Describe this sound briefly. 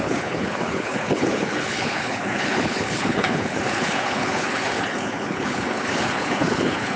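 Oxbo Pixall seed corn harvester running in the field: a steady engine-and-machinery din from the picking head and the ear elevator at work, with light irregular rattling.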